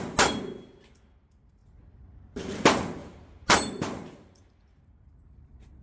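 Four pistol shots, two in quick succession at the start and two more about two and a half seconds in. The hits clang and ring off steel dueling-tree plates.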